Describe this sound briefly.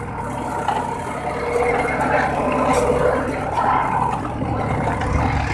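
Mahindra 585 DI tractor's diesel engine running steadily under load while pulling an 11-tine cultivator through the soil, heard from the driver's seat.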